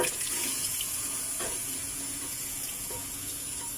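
Beef skin pieces and their cooking liquid pouring from an aluminium pot into a pot of broth, a steady splashing pour with a few sharp knocks, the loudest just after the start.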